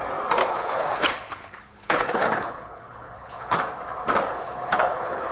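Skateboard wheels rolling on concrete, with a sharp clack about every half second to second as the board goes over joints, and a short lull about one and a half seconds in.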